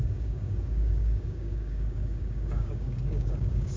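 Low, steady rumble of city traffic heard from a moving vehicle, with wind buffeting the microphone; it is heaviest about a second in. A short click comes near the end.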